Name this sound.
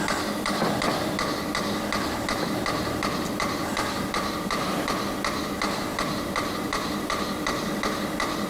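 ticking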